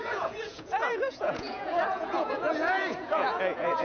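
Several people's voices talking over one another at once: a loud, continuous jumble of overlapping speech in which no single voice stands out.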